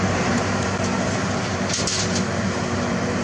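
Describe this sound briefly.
Diesel engine of an XCMG XR150D rotary drilling rig running steadily.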